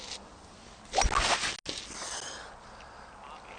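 A golf club striking the ball off the fairway: one sharp strike about a second in, with a brief rush of noise after it, over faint outdoor background.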